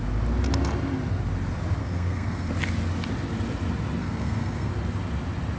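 Car engine running at a low, steady idle as the car creeps forward, its rear tyre rolling over a metal tube vape mod on asphalt. The low rumble swells in the first second or so, and a few faint light ticks sound through it.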